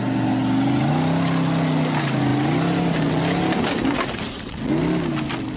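Formula Offroad hill-climb buggy's engine at high revs as it claws up a steep dirt slope on paddle tyres. The revs rise and fall, with a sharp blip about five seconds in. Scattered clicks run through it, stones and gravel thrown up by the tyres.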